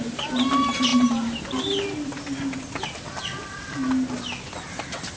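Chickens clucking and calling, a run of separate calls, some drawn out, one after another.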